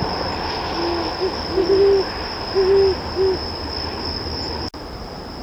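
Great horned owl hooting: a run of about six low, deep hoots, some paired, between about half a second and three seconds in. A steady cricket chorus sings behind it.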